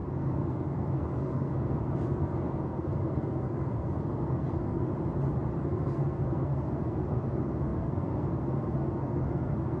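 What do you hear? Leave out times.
Steady cabin noise inside a Boeing 737 MAX 8 in descent: the drone of its CFM LEAP-1B engines and the rush of air past the fuselage, an even, unbroken sound with a low hum.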